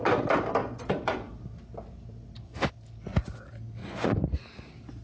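Handling knocks and clatter: a quick run of knocks, two single clacks, then one heavier thump about four seconds in, over a steady low hum.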